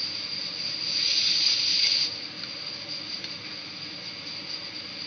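Pot of sinigang broth boiling on the stove: a steady hiss of bubbling and steam, swelling louder for about a second partway through, with a steady high whine underneath.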